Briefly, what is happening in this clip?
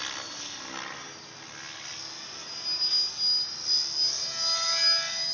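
Thunder Tiger X50-E electric RC helicopter in flight: the high whine of its brushless motor and rotors, with rotor noise swelling and sweeping up and down in pitch as it passes.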